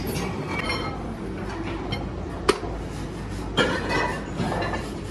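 Metal clinks and knocks from tools and steel parts being handled at a metal lathe, over a steady machine hum. One sharp click about two and a half seconds in and a knock about a second later stand out.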